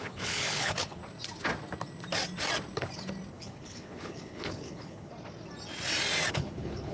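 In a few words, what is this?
cordless drill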